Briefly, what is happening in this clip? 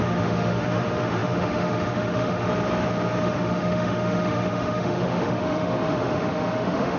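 Cessna 172N Skyhawk's four-cylinder Lycoming engine and propeller droning steadily in flight, heard from inside the cabin, with a couple of steady tones over the noise.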